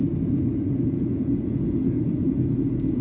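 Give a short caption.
Boeing 737 cabin noise heard from a window seat over the wing during the descent: the steady, deep drone of the turbofan engines and rushing air, with a low hum running through it.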